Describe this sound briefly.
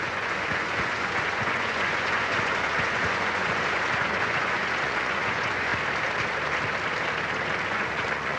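Circus audience applauding.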